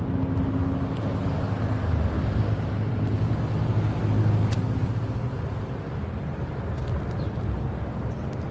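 Low steady rumble of motor traffic, with a few faint sharp clicks.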